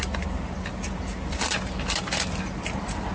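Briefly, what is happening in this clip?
Prairie dogs gnawing puffed rice cakes: faint, irregular crisp crunches and nibbles over a low steady hum.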